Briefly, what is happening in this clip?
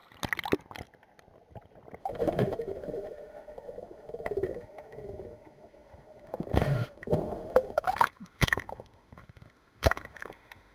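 Underwater sound in a swimming pool: gurgling and churning water from finning players close by, broken by several sharp knocks.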